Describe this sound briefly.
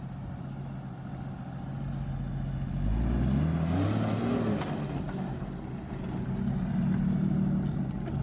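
Jeep Wrangler YJ engine accelerating hard toward the camera and up a steep grassy bank, growing steadily louder.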